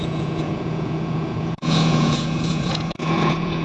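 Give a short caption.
A wall-mounted rotary switch clicks.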